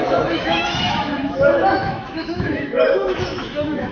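A basketball bouncing on a sports hall floor during play, repeated knocks that ring in the large hall, mixed with players' and spectators' voices.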